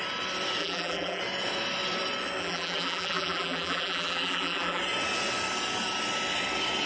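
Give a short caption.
iRobot Roomba robot vacuum running on carpet: a steady motor whine over the brush and suction noise.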